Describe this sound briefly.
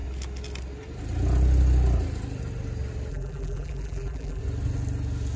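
A car creeping over small objects, its engine and tyre rumble swelling in several short bursts, with crunching and crackling as plastic jelly cups, paper cups and sponges are crushed under the tyre.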